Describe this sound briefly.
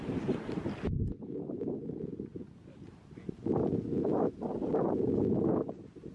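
Wind buffeting the camera microphone, a rough rumbling rush that rises and falls in gusts.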